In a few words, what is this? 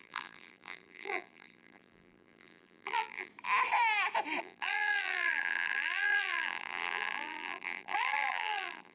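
baby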